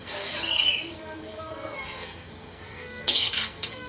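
A serving spoon scraping and clanking against a metal kadai as the cooked chickpea curry is scooped into a bowl. There is a squealing scrape in the first second and a sharp clatter a little past three seconds in.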